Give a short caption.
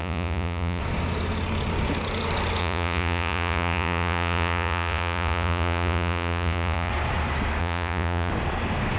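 Heavy diesel trucks running past at close range, a steady low engine drone with tyre and road noise.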